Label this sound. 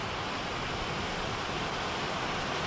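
stream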